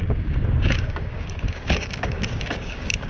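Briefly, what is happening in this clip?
Mountain bike ride on a dirt trail: wind rumbling on the microphone, with frequent sharp clicks and crackles from the tyres and bike rolling over the trail surface.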